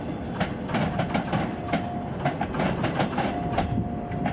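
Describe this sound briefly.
A long train of new executive-class passenger coaches rolling past, its wheels clattering over the rail joints in a steady clickety-clack.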